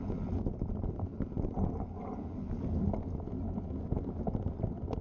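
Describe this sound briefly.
Mountain bike riding fast over a dirt singletrack trail: tyres rolling over packed dirt and leaves in a steady rumble, with frequent knocks and rattles from bumps in the trail.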